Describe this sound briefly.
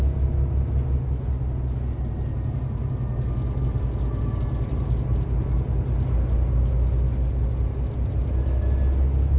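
Volvo B7TL double-decker bus heard from inside on the move, its engine giving a deep drone with road and body noise.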